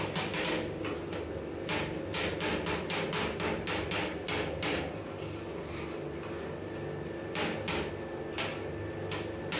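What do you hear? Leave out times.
Two steel spatulas chopping green apple on the steel cold plate of a rolled-ice-cream machine.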